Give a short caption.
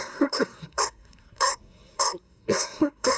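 Yellow rubber screaming chicken toy squeezed by hand again and again, giving short, shrill squawks.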